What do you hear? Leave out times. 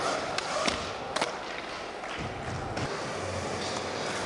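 Skateboard wheels rolling on a smooth concrete floor, broken by sharp clacks of the board popping and landing, several times over.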